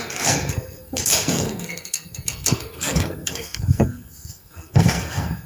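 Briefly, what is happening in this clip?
Ratchet strap being cranked, its pawl clicking in quick irregular runs as the strap is tightened to pull two steel tower sections together.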